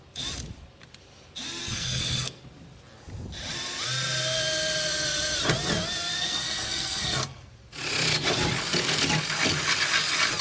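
Cordless drill drilling holes for a fifth-wheel base rail through the floor of a pickup bed. It runs in several bursts: a short one, a second of about a second, a long run of about four seconds with a steady whine, then a rougher spell near the end.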